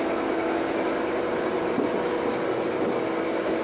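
Steady machine hum with two even tones, broken by a single short knock about two seconds in.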